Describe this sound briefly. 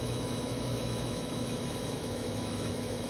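Metal lathe running steadily, with a hole saw in its chuck cutting through the interior knuckles of a brass trumpet valve casing: an even mechanical hum with a few constant tones.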